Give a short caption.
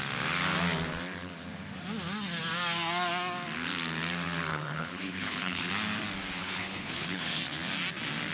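Several motocross bikes' engines racing, their pitch rising and falling as riders rev through corners and past one another.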